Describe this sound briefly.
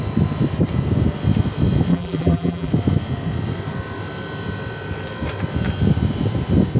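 O General split air conditioner's outdoor unit running with its newly replaced compressor, a steady hum of compressor and condenser fan.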